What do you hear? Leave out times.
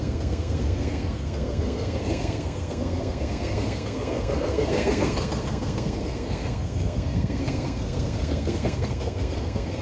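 Double-stack intermodal well cars of a freight train rolling past, a steady rumble of steel wheels on rail with repeated clicks as the wheels cross rail joints.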